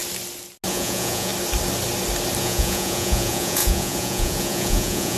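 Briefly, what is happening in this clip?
Diced onions, bell peppers and bacon sizzling in bacon grease in a cast-iron skillet.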